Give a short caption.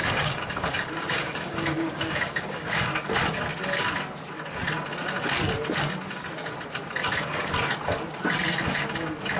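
Railroad train running on the track.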